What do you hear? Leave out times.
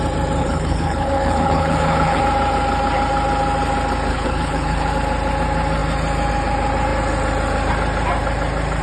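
Kubota L1-452 compact tractor's three-cylinder diesel engine idling steadily.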